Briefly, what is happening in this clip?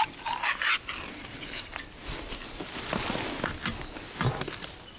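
Oars of an inflatable boat dipping and dripping water, with small birds chirping.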